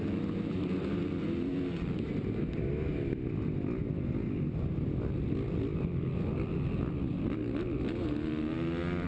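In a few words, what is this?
dirt bike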